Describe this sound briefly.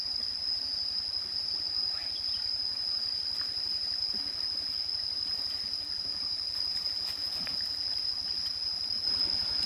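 Steady, high-pitched drone of forest insects.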